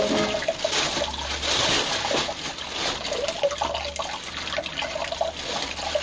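Wet fish being handled in a stone sink: water trickling and dribbling, with a few sharp knocks of fish against the sink, the loudest about two seconds in.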